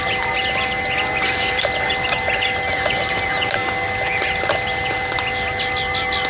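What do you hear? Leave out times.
Rural outdoor ambience of birds and insects.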